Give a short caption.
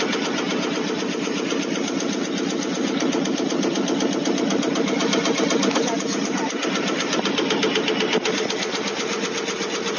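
Diesel injector test stand running a Caterpillar 3412E HEUI injector: a steady pump drone with the injector firing in a rapid, even ticking.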